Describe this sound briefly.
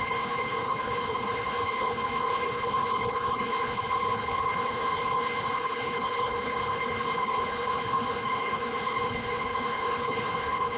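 Electric stand mixer motor running steadily at constant speed with an even whine, its flat beater churning thick cookie dough in a stainless steel bowl.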